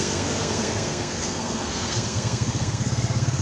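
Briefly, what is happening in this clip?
A motorbike engine running steadily.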